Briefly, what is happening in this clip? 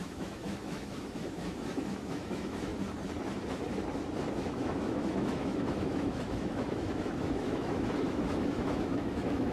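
Southern Railway U class 2-6-0 steam locomotive 31806 working hard with a heavy six-coach train.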